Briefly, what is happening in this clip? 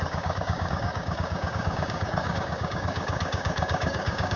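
Small farm tractor's single-cylinder diesel engine chugging with a fast, even beat as it hauls a heavily loaded trailer up a steep rocky slope.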